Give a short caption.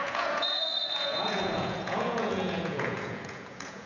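Basketball game sounds in a gymnasium: the ball bouncing on the hardwood court and players' and bench voices shouting, echoing through the hall.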